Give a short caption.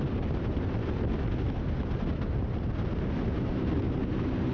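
Motorcycle riding at highway speed: heavy wind rush on the microphone over a steady engine drone.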